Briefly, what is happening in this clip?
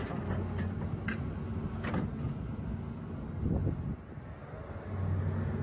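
Hitachi EX200 hydraulic excavator's diesel engine running steadily as the machine slews and turns, with repeated metallic clanks and squeals from its steel tracks and undercarriage.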